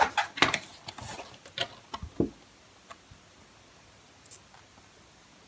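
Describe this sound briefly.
A pad of thick 250-gram cardstock being picked up, opened and leafed through.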